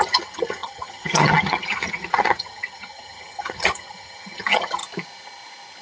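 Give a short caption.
Water splashing in several short, irregular bursts with quiet gaps between, as scuba divers jump from the side of a dive boat into the sea.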